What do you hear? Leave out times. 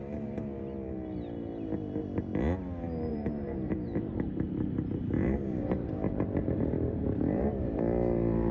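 Yamaha RX two-stroke single-cylinder motorcycle with twin exhausts, ridden and revved hard. Its engine note rises and falls with the throttle and gear changes.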